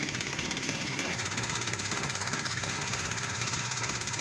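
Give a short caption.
Engine of a small trailer-mounted borehole drilling rig, running steadily as it powers the hydraulic drill head.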